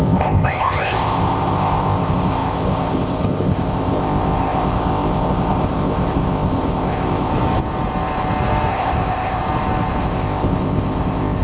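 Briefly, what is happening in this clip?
Wind rushing over the onboard camera of a 2400mm RC glider in flight.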